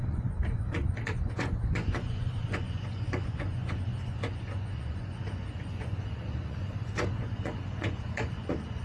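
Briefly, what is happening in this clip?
Chickens pecking at a hard surface.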